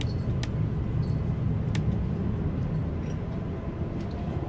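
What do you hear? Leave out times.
Keisei Skyliner train pulling away and gathering speed, heard on board. The running noise grows steadily louder, with a faint motor whine rising in pitch and scattered sharp clicks from the wheels and track.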